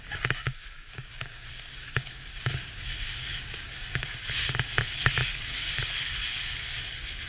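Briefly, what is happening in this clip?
Edges sliding and scraping over hard-packed snow on a fast downhill run, with steady wind rumble on the microphone and scattered clicks and knocks from bumps.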